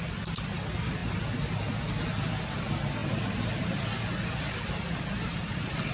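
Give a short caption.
Steady low outdoor rumble.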